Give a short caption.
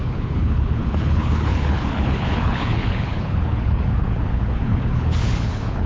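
Traffic on a rain-wet city street: passing vehicles with their tyres hissing on wet pavement, swelling and fading, over a steady low rumble.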